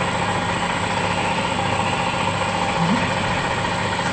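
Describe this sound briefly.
Boutelje Honey Auger running steadily as it grinds crystallised honey: a constant machine hum with a thin, high, unchanging whine.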